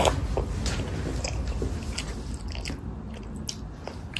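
A toddler chewing a braised chicken drumstick: soft, irregular wet mouth smacks and clicks, a sharper one about a quarter second in, over a low steady hum.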